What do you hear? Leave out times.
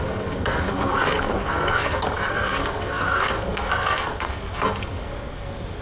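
A metal spoon stirring hot brine in a stainless steel pot, with repeated swishes through the liquid and two sharp clinks against the pot.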